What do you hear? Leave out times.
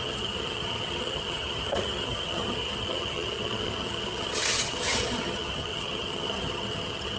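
Honeybees buzzing steadily around an open hive.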